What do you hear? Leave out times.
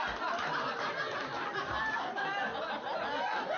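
Audience laughing, many voices at once at a steady level.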